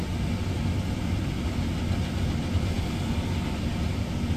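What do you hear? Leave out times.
Diesel engine of a Sany 305 excavator running steadily at an even speed.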